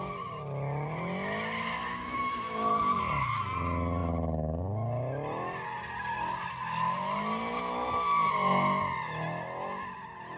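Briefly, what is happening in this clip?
Sports car doing donuts, its rear tyres squealing steadily while the engine revs rise and fall over and over.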